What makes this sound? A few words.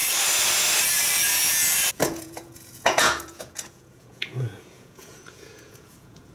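angle grinder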